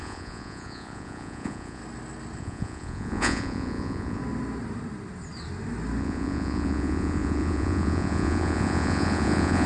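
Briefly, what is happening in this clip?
Manitou MLT634 turbo telehandler's diesel engine running as the machine drives closer, growing louder.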